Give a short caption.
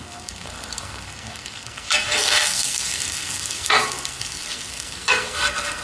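Eggs and pancakes frying quietly on a Royal Gourmet 36-inch flat-top griddle.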